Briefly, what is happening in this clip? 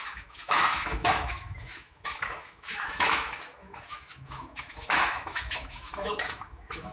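Badminton rackets striking a shuttlecock during a rally.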